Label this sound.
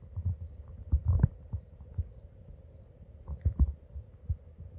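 cricket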